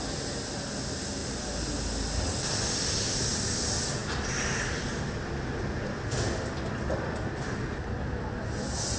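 Steady rushing hiss of ventilation and air-conditioning in a large hall. The hiss turns duller about four seconds in and brighter again near the end.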